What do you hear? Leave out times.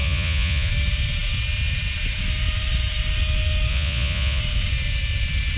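Zip line trolley's pulleys running along the steel cable.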